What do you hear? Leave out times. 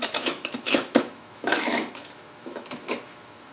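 Hand-tool work on a glass-paned wooden cabinet door: irregular clicks, taps and short scrapes.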